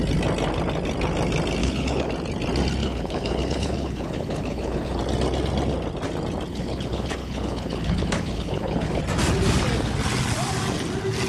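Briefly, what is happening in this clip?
Demolition derby car's engine idling with a steady low hum.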